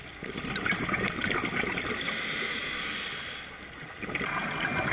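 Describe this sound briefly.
Scuba diver's regulator breathing, heard muffled through an underwater camera housing.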